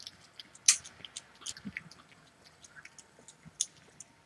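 A calico cat eating wet food from a stainless steel bowl: faint, irregular chewing and smacking clicks, the loudest about a second in.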